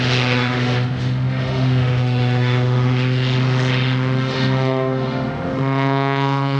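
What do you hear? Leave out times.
Single-engine MXS-RH aerobatic propeller plane flying aerobatics with its engine running hard.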